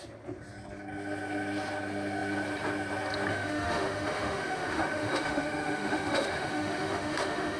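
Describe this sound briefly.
Hotpoint WF250 washing machine in its wash phase.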